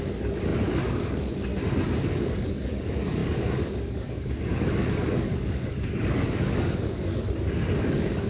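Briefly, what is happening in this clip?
Freight train of tank cars and covered hoppers rolling past: a steady, loud rumble of steel wheels on rail.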